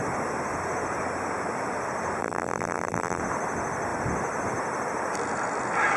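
Steady wind and open-air riverbank ambience, with a brief bird call about five and a half seconds in.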